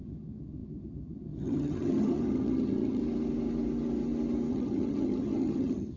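Single-turbo Ford Mustang engine idling, then revved about one and a half seconds in and held steady at the torque converter's stall speed against the trans brake to build turbo boost, a loud hiss running over the engine note. The revs drop suddenly near the end as the throttle is let off.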